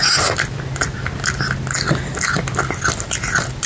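A cat eating wet food from a metal bowl: faint, quick, irregular smacking and chewing sounds, with a louder cluster just after the start.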